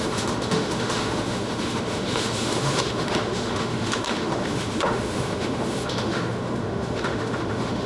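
Printed paper sheets being leafed through and shuffled on a desk, with a few short sharp clicks, the loudest about five seconds in, over steady background noise.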